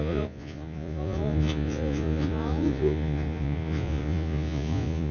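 Wind buffeting the microphone as a steady low rumble, with faint voices in the background and a few light taps and rustles.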